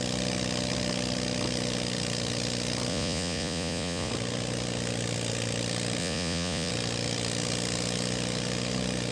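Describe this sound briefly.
Antique farm tractor engine running hard under load while dragging a weight-transfer pulling sled.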